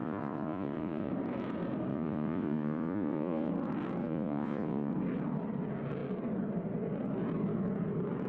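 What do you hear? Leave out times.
Mikoyan MiG-29's twin jet engines in a loud, steady roar as the fighter climbs away, with crackling throughout.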